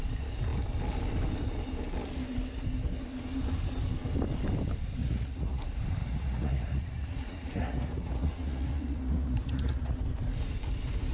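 Wind rushing over the microphone and the rumble of a mountain bike rolling over a dirt trail, with a short run of light ticks about nine seconds in.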